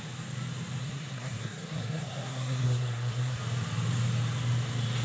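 Low, steady motor hum in the background, swelling about two seconds in and dropping back near the end, with a short rustle just before it drops.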